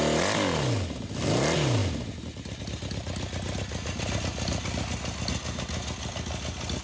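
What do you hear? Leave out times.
Stock Honda CB750's air-cooled inline-four idling through its original exhaust with open baffles.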